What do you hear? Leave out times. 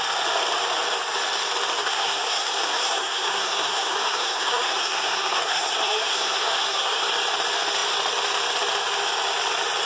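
iRobot Roomba Discovery 4210 robotic vacuum (a 2006–2007 model) running: the steady whir of its vacuum motor and brushes as it drives across a hard floor.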